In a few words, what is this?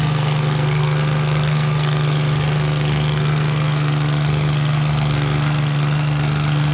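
tractor engine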